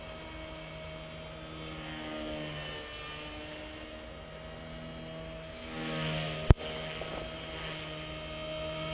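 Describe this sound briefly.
Electric Gaui EP200 RC helicopter in flight: steady whine of its motor and rotor blades.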